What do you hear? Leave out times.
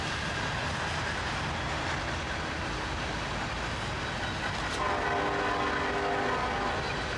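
Freight cars of a Norfolk Southern train rolling past: a steady low rumble with wheels clicking over rail joints.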